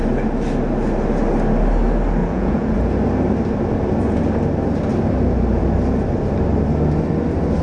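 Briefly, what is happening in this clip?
Ride noise inside a moving double-decker bus: a steady engine and road rumble, with a faint whine that rises and falls and a few sharp rattles from the body.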